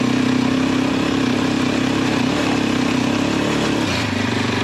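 Motorcycle engine running at a steady throttle, its note changing and dropping a little about four seconds in.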